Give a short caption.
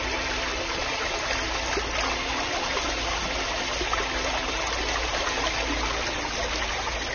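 Steady rush of water flowing and splashing in a small stream.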